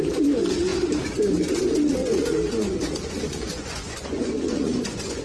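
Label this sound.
pigeon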